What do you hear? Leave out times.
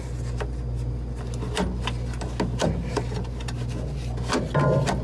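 Sharp, irregular clicks and clacks of the plastic shift coupling (splutch) and shifter parts of a top-load washer being worked by hand on the splined drive shaft.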